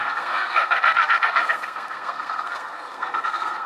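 Penguin calling in a series of rapid, pulsed honks, loudest in the first two seconds, then dropping to fainter calls.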